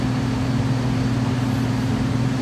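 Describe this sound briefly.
Homestead Whisperfan III ceiling fan's General Electric stack motor running with a steady electrical buzz, a low hum and its overtone, over a faint airy hiss. The buzz is the fan's known buzzing fault; the motor otherwise runs quietly, with no bearing noise.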